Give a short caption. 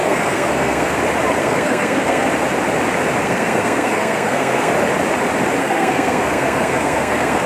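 Shallow river rushing over rocks through a small rapid: a steady, even rush of water.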